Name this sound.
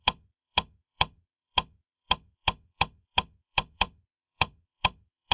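light switch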